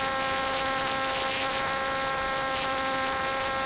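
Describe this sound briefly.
Model aircraft's motor and propeller running steadily, heard up close from an onboard camera.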